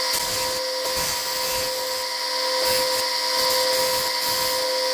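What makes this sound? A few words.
belt sander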